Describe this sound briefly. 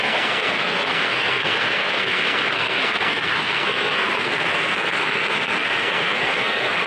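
Steady, even rain-like hiss, with no distinct strokes or changes.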